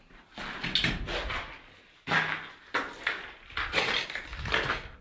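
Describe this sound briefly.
Irregular knocks, scrapes and crunches of footsteps on rubble and debris in a small burned-out room, mixed with handling noise from the handheld camera.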